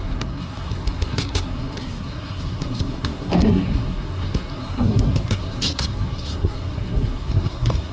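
A steady low rumble with scattered sharp clicks and knocks, and a few louder low thuds about four, five and near the end.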